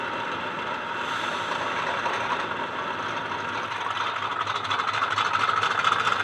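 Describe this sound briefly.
Recorded Class 50 diesel sound from the DCC sound decoders of two model locomotives, played through small speakers. The English Electric engine sound idles and slowly builds.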